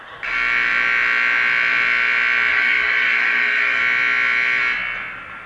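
Ice rink's game horn sounding one long, steady buzzing blast of about four and a half seconds, starting abruptly and dying away in the arena's echo as it stops.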